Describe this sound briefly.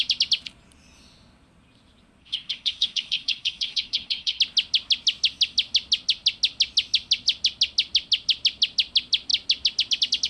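A prinia, the 'klik-klik' or prenjak sawah of Indonesian bird-keepers, singing long, fast rattling trills of sharp clicking notes.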